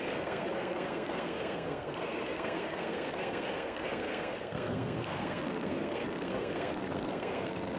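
Rapid gunfire from assault rifles and machine guns, sharp shots cracking several times a second over a dense, continuous din.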